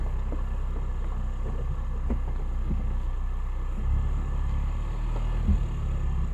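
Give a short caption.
2021 Ford Bronco's engine running at low revs as it crawls down a rocky trail in four-wheel-drive low.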